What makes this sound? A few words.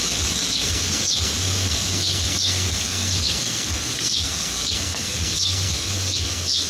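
bird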